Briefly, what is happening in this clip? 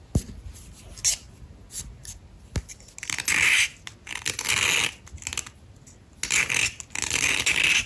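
Knife blade scraping a crumbly white bar in repeated short strokes, shaving off powder: a dry, scratchy rasp with pauses between strokes.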